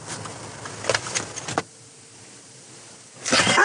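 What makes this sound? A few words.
dog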